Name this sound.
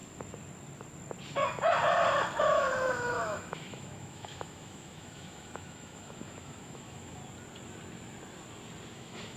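rooster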